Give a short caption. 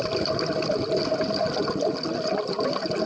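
Scuba diver breathing through a regulator underwater: a high hiss on each inhale.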